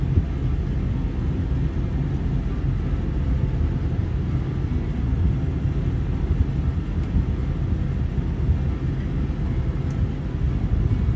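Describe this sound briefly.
Steady low engine rumble of idling and slow-moving farm vehicles.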